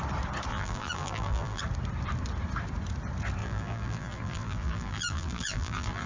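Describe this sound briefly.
Two dogs playing together with short high-pitched squeaks a few times.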